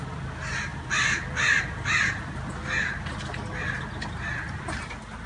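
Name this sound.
animal call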